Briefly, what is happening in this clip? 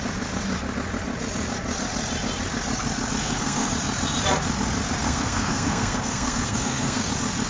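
Compressed air hissing from a gravity-feed paint spray gun as paint is sprayed, with the air compressor running steadily underneath. The hiss cuts out briefly a few times as the trigger is let go.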